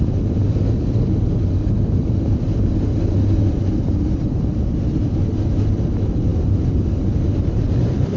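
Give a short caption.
A BMW R1200GS's flat-twin boxer engine running at a steady cruise, mixed with wind noise on the microphone.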